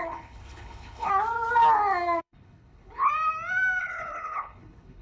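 Domestic cats meowing: two drawn-out, wavering meows, then, after a cut, a tabby's single long meow that rises in pitch and holds before stopping abruptly.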